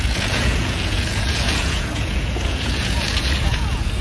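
Wind buffeting the microphone, with a bike's tyres rolling and hissing over the packed-dirt pump track as a rider passes close by, louder in the first two seconds.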